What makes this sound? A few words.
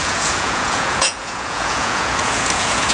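street noise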